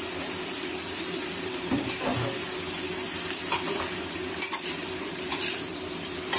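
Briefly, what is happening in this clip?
Metal spatula scraping and knocking against a steel wok as fish is stir-fried in a sizzling sauce.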